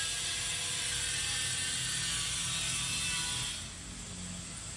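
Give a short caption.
A hand-held pad scrubbing fast over glazed ceramic wall tiles to wipe off excess grout, a steady scratchy rasp.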